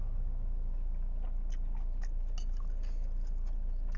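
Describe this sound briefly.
Close-up chewing and biting of meatballs from a bowl of bakso soup, with scattered light clicks of metal spoons against the bowl, over a steady low hum.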